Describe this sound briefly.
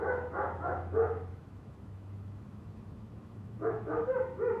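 A dog barking off and on in about six short bouts, each a quick run of barks.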